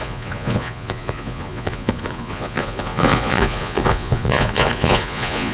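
Cardboard shipping box handled on a wooden tabletop: quiet at first, then from about halfway a run of sharp knocks, scrapes and crinkles as the box is gripped and turned.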